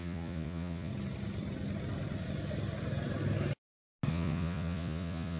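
Steady low engine hum of a nearby vehicle, with the sound dropping out completely for about half a second two-thirds of the way through.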